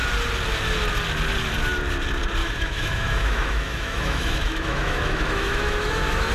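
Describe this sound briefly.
Pro Truck race truck's engine running hard at racing speed, heard on board: the engine note falls and rises again as the truck goes through a corner and back onto the straight, over a constant rush of wind and road noise.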